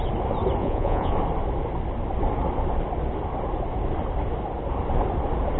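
Steady outdoor background noise by a pond, with a few faint bird chirps in the first second or so.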